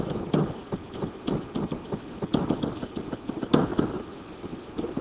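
Stylus writing on a tablet: irregular short taps and scratches of the pen tip as words are handwritten, with a sharper tap nearly three and a half seconds in.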